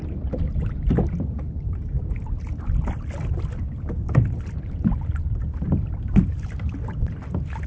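Water lapping and slapping irregularly against a kayak's hull, over a steady low wind rumble on the microphone.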